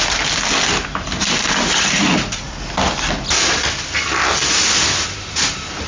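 Plastic bags crinkling and rustling as they are handled, in irregular bursts with a few sharp clicks.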